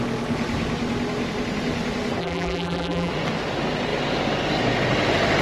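The 2014 Renault Kangoo's 1.5 turbo-diesel engine running, heard from inside the cab, a steady hum that grows louder over the last couple of seconds.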